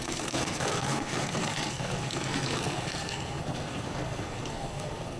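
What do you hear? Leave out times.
Soapy liquid poured from a measuring jug through a funnel into a plastic bottle.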